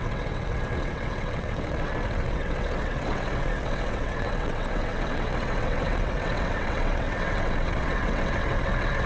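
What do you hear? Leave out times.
The Mack EM6-250L 11.0-litre inline-six diesel of a 1989 Mack RD690S mixer truck running steadily as the truck drives slowly, growing a little louder as it goes on.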